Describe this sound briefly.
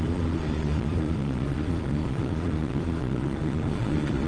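Steady, loud cabin drone of the ATR 72-600's twin turboprop engines and propellers, with airflow noise, heard inside the cockpit during approach.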